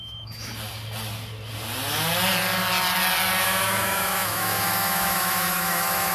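DJI Phantom 3 Professional quadcopter's four electric motors and propellers spinning up. After a brief beep near the start, the whine rises in pitch about one and a half seconds in, then holds a steady pitch as the drone lifts off and hovers low.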